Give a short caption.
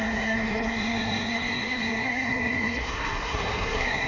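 Nissan Sentra race car's four-cylinder engine heard from inside the cockpit under hard acceleration. Its pitch climbs steadily through the revs and drops sharply at each of several gear changes.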